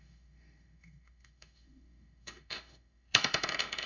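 A small plastic die rolled onto a wooden tabletop: a couple of soft clicks, then a quick clattering run of sharp clicks lasting under a second near the end.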